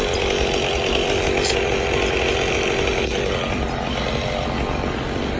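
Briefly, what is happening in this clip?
Chainsaw cutting into a burnt ponderosa pine trunk, its pitch wavering and sagging under load.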